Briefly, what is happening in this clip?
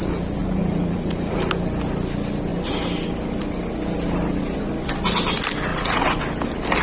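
Insects shrilling in a steady, unbroken high drone, the constant background of a tropical swamp forest, broken by a few sharp snaps and rustles.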